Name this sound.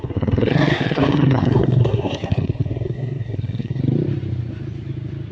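motorcycle engine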